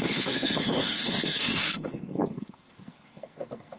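Cordless drill running with a long bit, boring through a pine plank into the timber beam below, the bit chattering rapidly as it cuts. The drill stops abruptly about one and a half seconds in, leaving quiet handling with a few light clicks near the end.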